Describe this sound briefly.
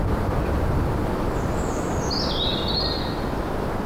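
Outdoor ambience.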